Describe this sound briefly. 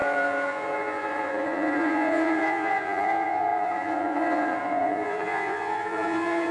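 Long held tones from the exposed strings of a stripped piano frame, sustained by small devices pressed onto the strings.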